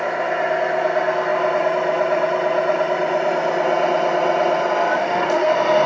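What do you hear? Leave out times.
Tamiya King Hauler RC tractor truck running with a steady engine-like hum that slowly grows louder as it drives closer.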